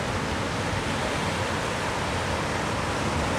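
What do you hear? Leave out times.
Ocean surf breaking and washing ashore.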